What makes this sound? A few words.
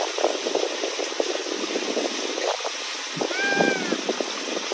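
animal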